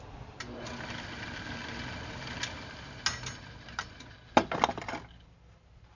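Wood lathe switched on and spinning a cherry bowl blank for a few seconds, its motor running with a steady whir and some ticking, then a cluster of sharp knocks near the end as it stops and goes quiet.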